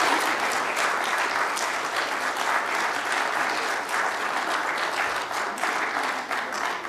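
Congregation applauding, the clapping slowly dying away toward the end.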